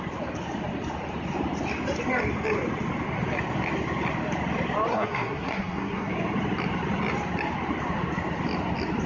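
City street noise: a steady hum of traffic with distant, indistinct voices of people talking.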